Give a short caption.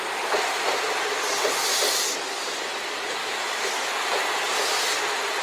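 JR Shikoku 2700 series three-car diesel multiple unit rolling slowly past, its diesel engines and wheels on the rails running steadily.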